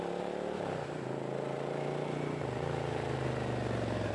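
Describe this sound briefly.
Motorcycles riding past on a road, a Yamaha V-Star 650 V-twin on modified stock exhaust pipes among them.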